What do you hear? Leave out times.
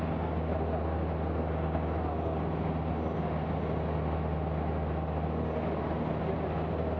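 Cessna 172's engine and propeller droning steadily in cruise flight, heard from inside the cockpit.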